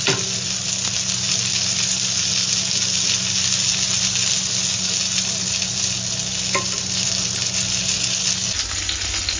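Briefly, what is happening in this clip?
Mackerel steaks sizzling in hot oil in a frying pan: a steady frying hiss, with a few light clicks against the pan.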